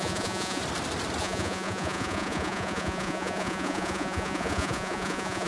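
Tunnel car wash equipment running: spinning cloth wraparound brushes scrubbing a car amid water spray, a dense steady wash noise over a faint steady motor hum.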